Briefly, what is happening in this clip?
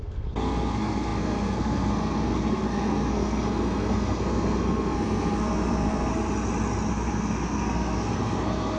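Heavy diesel engines of a log truck and a log loader running steadily, with a faint wavering whine over the engine sound.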